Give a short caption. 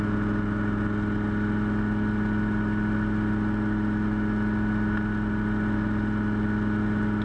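Powered parachute's engine and propeller droning steadily in level flight.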